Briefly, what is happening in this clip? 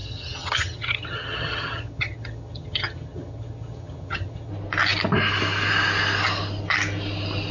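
Kitchen utensils and dishware knocking and clinking.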